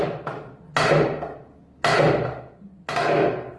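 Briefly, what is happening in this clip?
Hammer blows knocking wooden spindles and an arm home into a Windsor chair's walnut seat.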